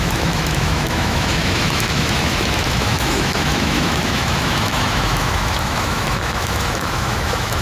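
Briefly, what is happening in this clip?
Steady rain falling on wet ground, an even patter with a few sharper ticks scattered through it.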